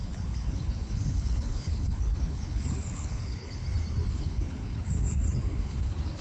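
Outdoor park ambience: an uneven low rumble on the microphone, with small birds chirping faintly and a few quick high chirps around the middle.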